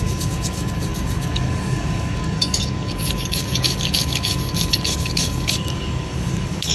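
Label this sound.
toothbrush scrubbing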